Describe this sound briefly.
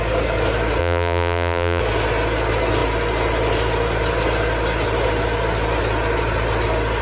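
Massey Ferguson tractor engine running steadily, pulling a working small square baler with a bale thrower, at a constant loud drone.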